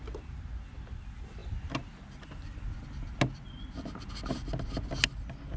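Hands handling plastic parts and wiring inside an RC boat hull: light rubbing with three sharp plastic clicks and a patter of smaller ticks near the end, around the watertight receiver box. A low steady rumble runs underneath.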